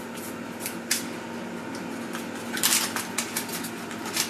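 Fingertips patting and pressing sliced almonds into thick oat cake batter in a parchment-lined tin: a run of light, irregular taps and paper rustles, over a steady low hum.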